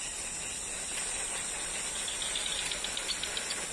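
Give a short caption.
Insects drone steadily at a high pitch.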